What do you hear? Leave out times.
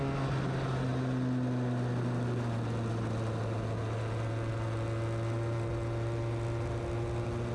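Bambino go-kart's small 50cc two-stroke engine heard from on board at racing speed, its pitch climbing on the straights and dropping back for the corners.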